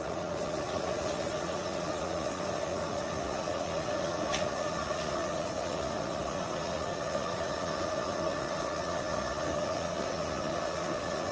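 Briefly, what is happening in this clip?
Handheld electric hair dryer running steadily, a constant rush of blown air over a low motor hum.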